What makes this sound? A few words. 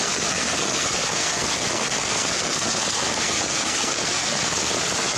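rain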